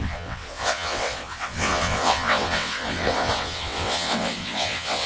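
Shallow river water splashing and sloshing irregularly around the legs of people wading across on foot.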